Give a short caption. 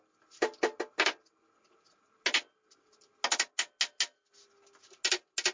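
Small hammer tapping a metal punch in the shelf-support holes of a wooden bookcase side panel.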